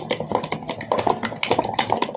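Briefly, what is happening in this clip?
Egg being beaten with a blue silicone balloon whisk in a plastic bowl: a quick, irregular run of light clicking taps as the whisk strikes the bowl.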